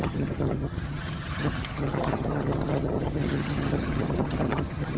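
Wind buffeting an action camera's microphone during a fast mountain-bike descent, over a steady rumble of knobby tyres rolling across loose, rocky dirt, with faint scattered ticks.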